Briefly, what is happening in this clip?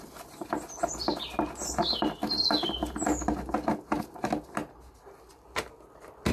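A screwdriver undoing the screws of a Yamaha TDM 850's airbox lid makes a run of sharp clicks and taps.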